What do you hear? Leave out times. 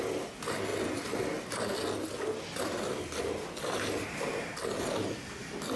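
Cow being milked by hand.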